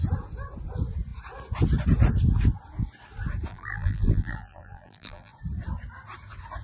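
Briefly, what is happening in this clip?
A small dog barking in the open, with wind gusting on the microphone in loud low rumbles.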